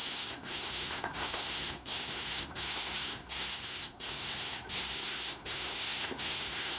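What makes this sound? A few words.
paint sprayer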